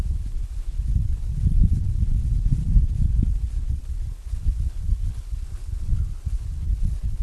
La Paz, Bolivia - Mallasa
por Fernando Hidalgo
Our Lady of Peace, Bolivia, 9 December 2012, 11:16